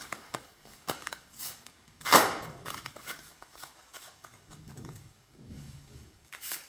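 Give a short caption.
Thin plastic wrapping crinkling and tearing as hands open small packets of coloured sand, with irregular light clicks and taps from handling clear plastic ball halves.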